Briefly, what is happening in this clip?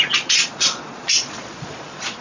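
Pet budgerigars and cockatiels chirping and calling in short, scattered bursts, with busier flurries of chatter now and then.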